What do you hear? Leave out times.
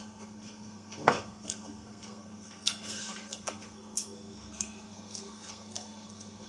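Close-up eating sounds: people chewing and picking food apart with their fingers, giving scattered soft clicks and wet smacks.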